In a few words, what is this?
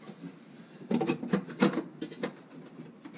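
heat shield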